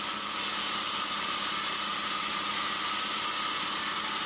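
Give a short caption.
Sawmill band saw running and ripping a hollow acacia log into boards, a steady whine with a hiss of cutting.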